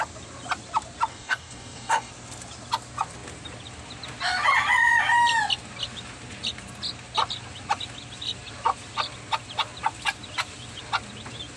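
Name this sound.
rooster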